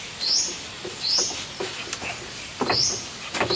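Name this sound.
bamboo slats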